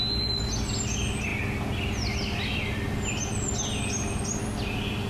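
Small birds chirping faintly: a run of short whistled notes that glide up and down, thinning out near the end, over a low steady hum.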